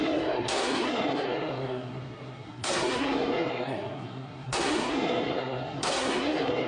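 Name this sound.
rifle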